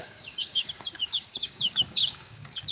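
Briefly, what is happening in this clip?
Young chicks peeping.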